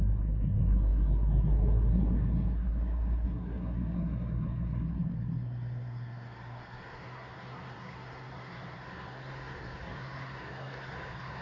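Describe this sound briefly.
Kenworth W900 semi truck.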